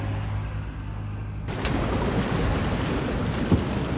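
A low steady engine hum from the pickup towing the boat, then, about one and a half seconds in, a sudden switch to a loud rushing wash of water as the boat slides backwards off its trailer into the water.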